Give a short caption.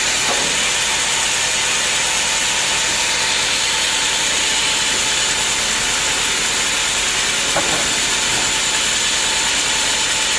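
Band sawmill running steadily, giving a continuous hiss with a steady high whine. A few faint knocks are scattered through it.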